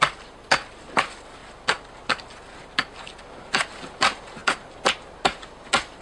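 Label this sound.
axe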